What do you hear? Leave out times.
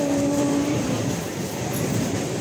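A horn blows two long blasts.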